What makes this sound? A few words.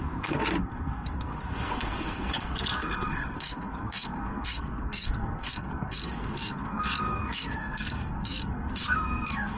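ratchet wrench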